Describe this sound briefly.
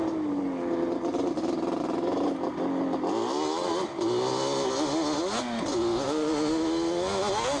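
Yamaha Banshee's 350 cc twin-cylinder two-stroke engine, breathing through Keihin 28 mm carbs and Toomey T5-style drag pipes, ridden hard on the throttle. The revs climb and drop again and again through the gears.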